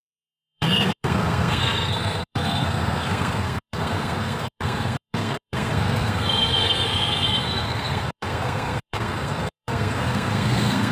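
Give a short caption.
Road traffic noise: motorcycle and auto-rickshaw engines running in stalled traffic, a steady low rumble with a few brief high-pitched tones.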